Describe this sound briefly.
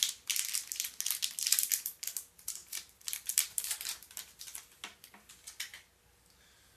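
Crinkling of a candy bar's plastic wrapper as it is unwrapped.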